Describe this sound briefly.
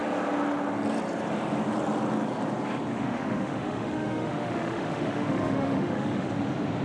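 A pack of Super Pro race trucks running at speed on an oval track. Their engines rise and fall in pitch as they accelerate and pass.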